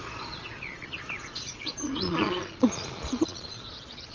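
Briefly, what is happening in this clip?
Morning birdsong: many birds chirping and twittering together.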